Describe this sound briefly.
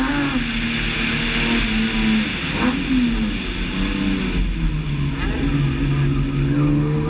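BMW E30's S50B32 3.2-litre straight-six engine under hard driving, revving up and dropping back over and over as the car accelerates, brakes and turns through a cone course.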